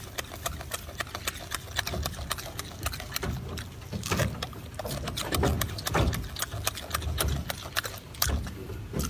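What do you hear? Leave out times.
Golden snub-nosed monkey eating orange close up: wet chewing and mouth smacking, with irregular clicks and soft low thumps.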